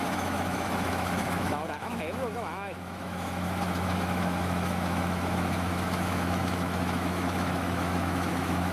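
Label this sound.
combine harvester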